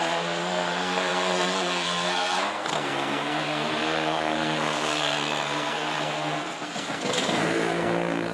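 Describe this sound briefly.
Motorcycle engines revving inside a wooden wall-of-death drum, their pitch rising and falling as riders climb and circle the wall.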